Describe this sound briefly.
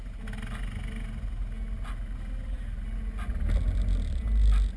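ATV engine running under way, mostly a low rumble.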